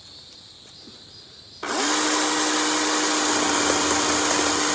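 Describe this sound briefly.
Battery-powered electric chainsaw.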